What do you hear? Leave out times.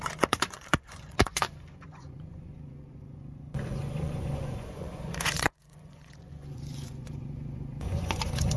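A car tyre rolling over and crushing small plastic creamer cups and an aluminium soda can in separate passes. Clusters of sharp cracks and pops sound over the car's low engine hum.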